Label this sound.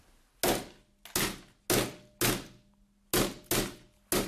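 hammer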